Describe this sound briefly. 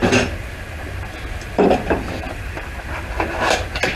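A new ignition switch being taken out of its small cardboard box and handled.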